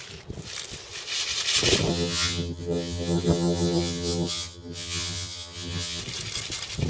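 Plastic airsoft BBs rattling and clicking as they are poured from a bottle into an airsoft M16's high-capacity magazine, with low rumbling stretches underneath.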